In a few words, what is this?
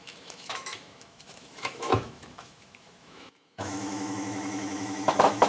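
stand mixer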